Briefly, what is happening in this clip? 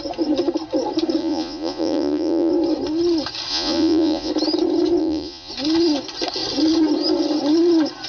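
Pigeons cooing over and over.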